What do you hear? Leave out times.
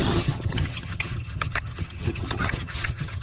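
Rustling, crinkling and scattered small clicks of pipe lagging being handled and fitted onto caravan water pipes.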